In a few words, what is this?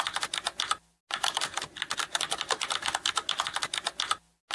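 keyboard typing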